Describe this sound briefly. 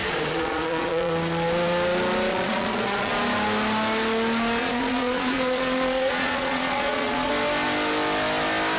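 2003 Nissan 350Z's 3.5-litre V6, breathing through Nismo headers, resonated cat deletes and a Nismo S-Tune exhaust, running loud at wide-open throttle in fifth gear on a chassis dyno.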